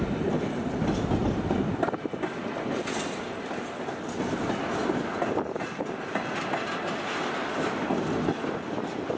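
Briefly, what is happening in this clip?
BNSF freight train of intermodal well cars rolling past, its steel wheels clicking over the rail joints above a steady rumble.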